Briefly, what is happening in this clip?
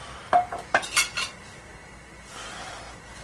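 Fried onions being scraped out of a frying pan into a pot of beer, with repeated scrapes and short ringing clinks of a utensil against the pan.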